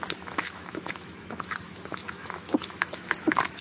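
Close-miked eating sounds: wet chewing, mouth clicks and smacks, with sips through a drinking straw. The clicks come thickly throughout, with a few louder smacks in the second half.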